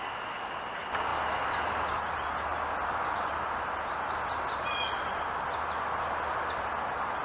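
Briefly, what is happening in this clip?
Outdoor ambience through a trail camera.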